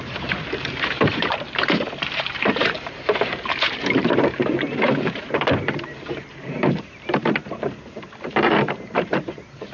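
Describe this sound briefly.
Small rowing boat being boarded and gear moved about in it: irregular knocks, thumps and clunks against the hull, some sharp, spaced unevenly.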